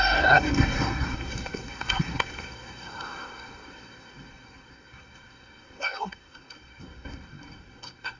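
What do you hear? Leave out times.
Log flume boat plunging down the drop: rushing water and a long, held scream.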